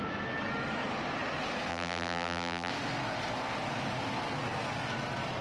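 A field of street stock race cars running hard on a dirt oval track, their many engines blending into one loud, steady sound.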